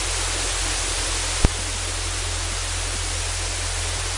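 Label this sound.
static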